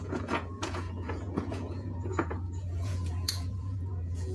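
Scattered light clicks and taps from a TV chassis circuit board and small tools being handled on the workbench, the sharpest about three and a half seconds in, over a steady low hum.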